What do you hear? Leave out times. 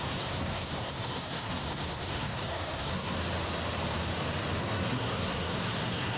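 Tanikaya Megatron HT-88 rice combine harvester running steadily as it cuts and threshes rice, its engine and threshing works making a dense, steady mechanical noise.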